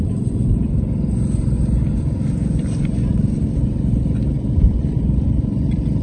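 A motor running steadily, a low, even rumble with no changes.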